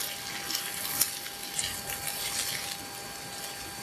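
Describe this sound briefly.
Chicken pieces and onion sizzling and crackling in hot oil in a cast-iron skillet over a campfire, stirred and scraped with a wooden spatula.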